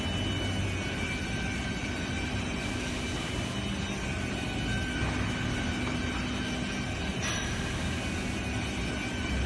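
SK3200 NC panel sizing saw (computer beam saw) running: a steady mechanical hum and whine, with sharp knocks at the start and about seven seconds in.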